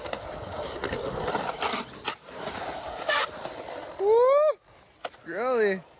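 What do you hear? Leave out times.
Skateboard wheels rolling on a concrete bowl and flat concrete, with scattered sharp clacks of the board.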